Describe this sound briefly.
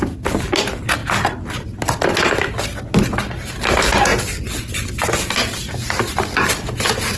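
A square sheet of paper crinkling and rustling in irregular crackles as it is folded and creased by hand, the petal fold that turns a folded square into an origami crane's bird base.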